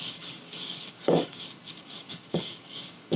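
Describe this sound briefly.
Small paintbrush dabbing and stroking paint onto a carved wooden figure.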